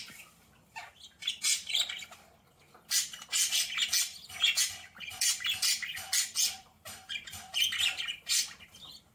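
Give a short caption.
Budgerigars chattering and squawking in a near-continuous run of quick, high, scratchy calls.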